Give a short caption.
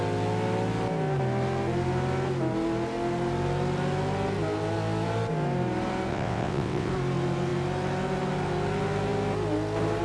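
Race car engine sounds: several engines revving, each pitch climbing and dropping back again and again, like cars accelerating and shifting through the gears, over a steady low hum.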